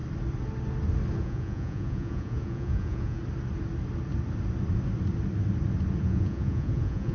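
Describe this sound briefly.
Cabin noise of a Boeing 787-9 taxiing after landing: a steady low rumble of the idling engines and rolling wheels under a faint steady hum.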